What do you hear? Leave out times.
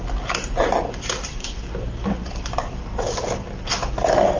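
Cardboard toy box with a plastic window being handled and opened by hand: an irregular run of short rustles, scrapes and taps.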